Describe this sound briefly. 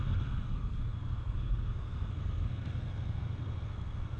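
Cruiser motorcycle engine running while riding in city traffic.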